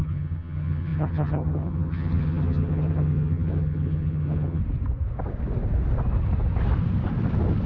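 Loud, steady rush of wind buffeting an action camera's microphone as a tandem paraglider flies at speed through steep turns, with a few short clicks in the rush.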